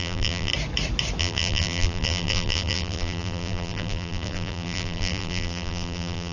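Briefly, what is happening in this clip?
Steel palette knife mixing thick paint on a palette.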